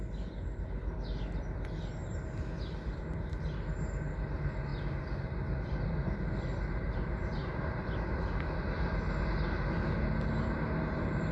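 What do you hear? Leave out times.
Rumble of an approaching diesel freight train, led by a new Tier 4 EMD SD70ACe locomotive with empty coal hoppers, growing steadily louder as it nears.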